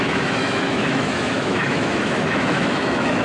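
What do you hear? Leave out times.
Freight cars loaded with highway trailers rolling past close by at speed: a steady rumble of steel wheels on rail, with scattered clicks as the wheels cross the rail joints.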